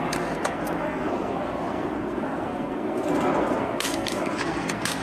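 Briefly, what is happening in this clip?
.22LR precision rifle firing during a timed stage.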